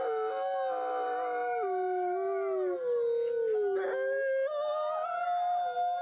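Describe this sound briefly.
Grey wolves howling.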